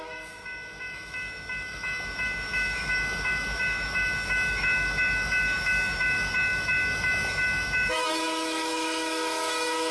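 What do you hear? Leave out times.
Approaching Canadian National freight train led by a CN SD75I.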